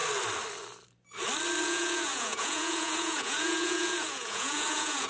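Four 1000 RPM gearmotors of a four-wheel-drive beetleweight combat robot whining as they are driven by radio control. After a brief lull about a second in, they spin up, hold and wind down again in repeated short pulses, roughly one a second.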